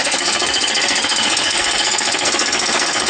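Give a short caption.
Corded electric demolition hammer chiselling up a concrete floor slab, a fast, continuous hammering.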